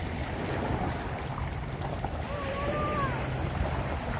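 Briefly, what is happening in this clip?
Small waves lapping in shallow sea water, with wind rumbling on the microphone.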